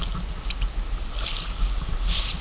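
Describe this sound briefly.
Carp splashing and sloshing at the water surface.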